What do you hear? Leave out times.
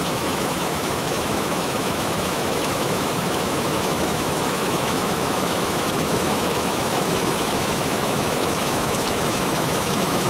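Steady, faint rainfall: an even hiss of rain with no thunder or other sounds.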